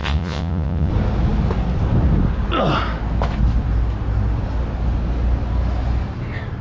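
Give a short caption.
1950s Ford Fairlane 500's engine idling, heard from behind the car at its dual exhaust.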